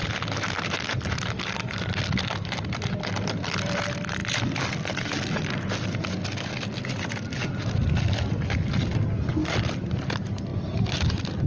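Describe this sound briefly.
Plastic and foil candy wrappers crinkling in a run of irregular crackles as they are handled and opened by hand.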